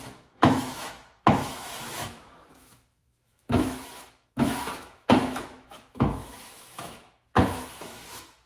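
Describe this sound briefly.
A plastic wallpaper smoother swept in repeated strokes over a wet wool wallcovering: about ten swishes, each starting sharply and trailing off. The strokes push buckles and a wrinkle outward across the sheet.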